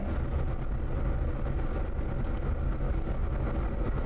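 Steady low background rumble in a small room, with faint indistinct voices.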